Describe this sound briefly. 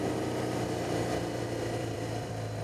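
BMW R 1200 GS flat-twin (boxer) engine running under way.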